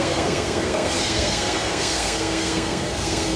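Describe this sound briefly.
Walk-behind scrubber dryer running: a steady hum of its suction and brush motors with a constant whine.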